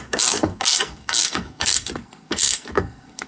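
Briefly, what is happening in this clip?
Hand ratchet wrench clicking in runs as it tightens the bolt holding a bench grinder tool rest bracket.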